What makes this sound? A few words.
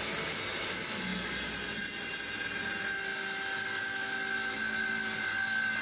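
circular saw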